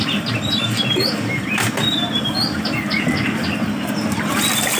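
Small birds chirping in short scattered calls, with a single sharp knock about one and a half seconds in. Near the end, a hiss of water trickling rises as a plastic crab box is lifted from the pond.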